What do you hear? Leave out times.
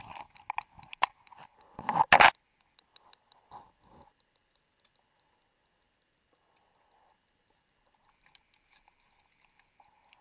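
Underwater diving sounds.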